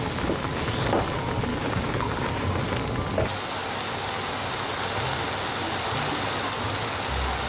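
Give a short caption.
Food sizzling in frying pans, a steady hiss with a few sharp clicks of utensils against the pan.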